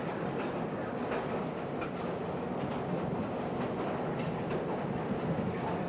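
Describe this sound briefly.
Chicago L rapid transit train running, heard from inside the car: steady wheel and rail noise.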